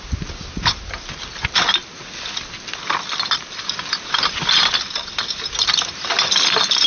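A reusable shopping bag full of collected rubbish, drink containers among it, being opened and rummaged through: a run of crackling and clicking from the bag and its contents, busiest near the end.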